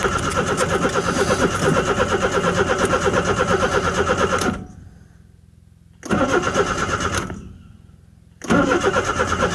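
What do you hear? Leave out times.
A vehicle engine being cranked on its starter during a cold start, turning over without settling into a run.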